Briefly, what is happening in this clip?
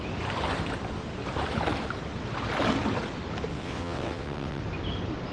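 Footsteps wading and splashing through water, with irregular sloshing surges.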